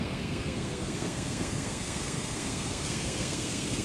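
Steady rushing noise of flowing river water, with wind buffeting the microphone.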